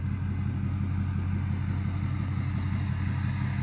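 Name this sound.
diesel engine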